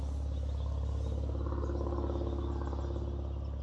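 A steady low mechanical hum, like an idling engine or motor, running without a break; a slightly higher tone in it grows a little stronger about the middle.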